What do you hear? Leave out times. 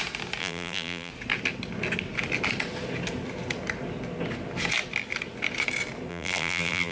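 Small cardboard lip-pencil box being handled and pried at.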